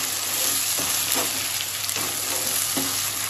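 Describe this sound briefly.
A ground paste sizzling as it fries in hot oil and butter in a nonstick wok, stirred with a nylon spatula that scrapes and knocks against the pan now and then. The sizzle eases a little as the paste fries.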